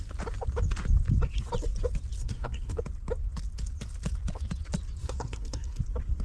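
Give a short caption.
Chickens clucking.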